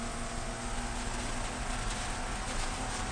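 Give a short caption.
BMW Spec E46 race car's 3.0-litre inline-six at full throttle, heard from inside the cockpit, its steady engine note climbing slowly in pitch as the car gains speed on a straight.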